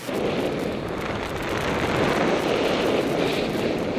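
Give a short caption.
Wind rushing over a helmet camera's microphone mixed with a snowboard sliding and scraping over packed snow on a downhill run.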